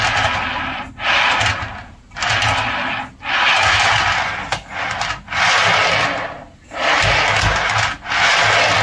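HO scale covered hopper car rolling along model railway track, pushed back and forth by hand in about ten short runs of rolling wheel-on-rail noise, each roughly a second long with brief pauses between. It is a test of freshly laid track joints, which run smoothly.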